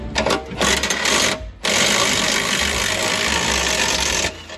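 Cordless power tool running on a front suspension control-arm bolt: two short bursts, then a continuous run of about two and a half seconds that stops shortly before the end.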